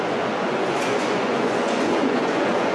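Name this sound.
room noise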